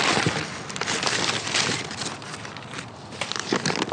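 Brown packing paper crumpling and rustling inside a cardboard shipping box as hands dig through it, in irregular crackly bursts with cardboard rubbing.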